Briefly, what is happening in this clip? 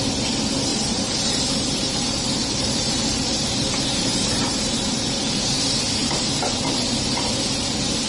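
Vegetables frying in a kadai on a gas stove: a steady sizzling hiss, with a few light clinks and taps of a knife and spoon scattered through it.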